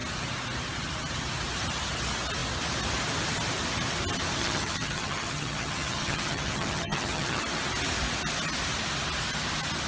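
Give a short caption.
Hurricane wind driving heavy rain: a steady, dense noise of wind and rain.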